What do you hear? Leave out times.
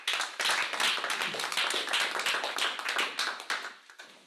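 Audience applauding.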